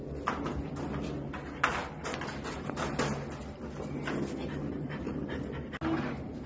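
American Bully puppy crying out from a wire crate in a string of short, separate cries, about half a dozen over several seconds.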